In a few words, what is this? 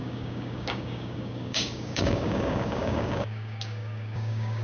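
frying steak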